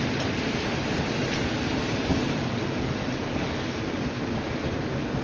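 Chicken, potatoes and vegetables sizzling on a hot tawa, a steady hiss.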